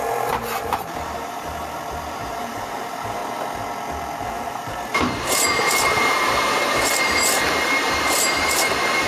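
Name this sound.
stand mixer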